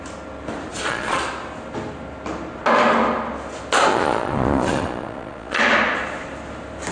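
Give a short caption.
Broken pieces of a veneered particleboard cabinet being set down and dropped onto a pile of its own parts: a string of wooden knocks and clatters, about seven or eight, each dying away quickly.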